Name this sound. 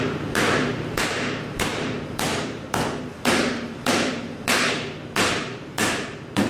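knocking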